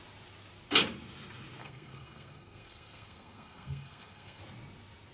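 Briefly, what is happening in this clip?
A few knocks and clatters of glass jars and a metal oven shelf being handled in a gas oven.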